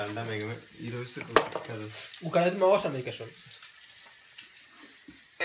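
A man's voice in two short bursts of talk or laughter, with a single sharp click about one and a half seconds in, then a faint hiss.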